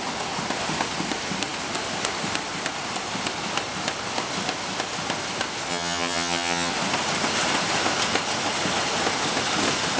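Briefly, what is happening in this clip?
Automatic folder gluer for corrugated carton blanks running.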